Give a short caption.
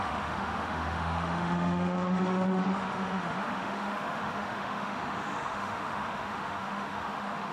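Steady city traffic noise.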